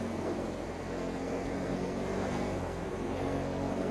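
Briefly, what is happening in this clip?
A boat's engine running steadily at a constant pitch as the boat moves through the marsh.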